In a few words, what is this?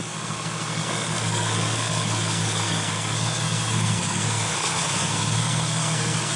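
jeep engine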